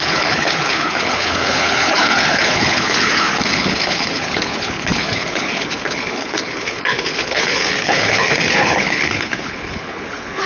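Hard wheels of a rolling suitcase rumbling and rattling over pavement, with scattered clicks and knocks as they cross the joints.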